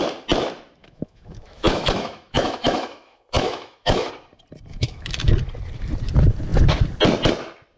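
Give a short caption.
Pistol shots fired in quick succession.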